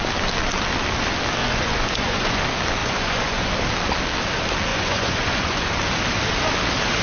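Steady rain falling on wet pavement and street, an even hiss, with a couple of faint high ticks in the first few seconds.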